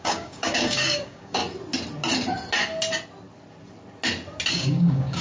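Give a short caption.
Perforated metal spatula scraping and knocking against a pan while stirring cabbage stir-fry with freshly added grated coconut: irregular scrapes and clanks.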